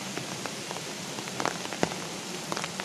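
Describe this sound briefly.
Light rain falling steadily on a wet paved path and surrounding leaves, an even patter dotted with many sharp little ticks.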